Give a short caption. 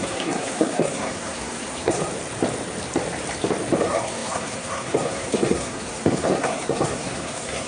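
New Year fireworks and firecrackers going off across the neighbourhood.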